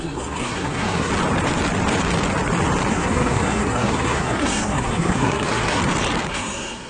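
Wind rushing over the microphone of a moving motorcycle, with a steady low engine rumble underneath, fading out near the end.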